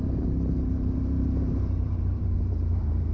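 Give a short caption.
Polaris RZR side-by-side engine running under way, its revs rising and falling with the throttle.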